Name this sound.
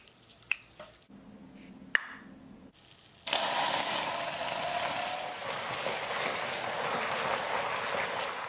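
sizzling caramel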